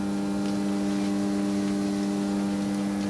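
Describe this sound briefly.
Steady mains hum from the powered meter-testing rig under load: a low tone with a ladder of evenly spaced overtones, growing slowly louder.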